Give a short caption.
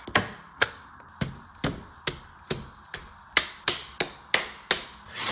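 Food frying in a skillet: sizzling.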